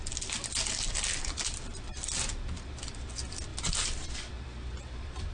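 Foil Pokémon booster pack wrapper being torn open and crinkled by hand, in a run of short rustling bursts over the first two seconds and another about four seconds in.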